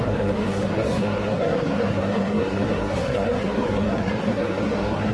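Steady low hum of a running machine, unchanging throughout, with a few faint light clicks about half a second in and again past the middle.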